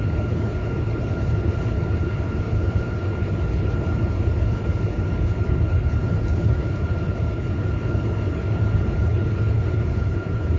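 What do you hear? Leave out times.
Alexander Dennis Enviro 400 diesel double-decker bus heard from inside on the top deck: a steady low engine drone and road noise.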